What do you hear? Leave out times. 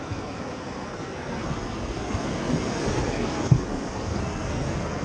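Rogue River whitewater rushing and churning around a raft, a steady hiss of fast, turbulent water.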